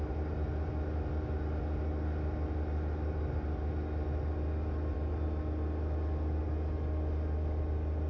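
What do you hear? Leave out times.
John Deere 1025R compact tractor's three-cylinder diesel engine running steadily at high throttle.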